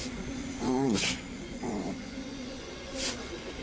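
Small dogs play-fighting: a wavering growl that falls in pitch about half a second in, cut off by a sharp click, then a shorter falling growl. A brief scuffing noise comes near the end.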